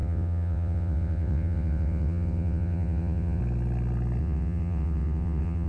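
BMW 540i's turbocharged inline-six idling steadily through a muffler-delete exhaust, a deep even drone with no revving.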